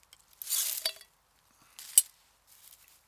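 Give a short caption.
Metal spoon scraping and tapping macaroni cheese out of a metal camping pot onto an enamel plate.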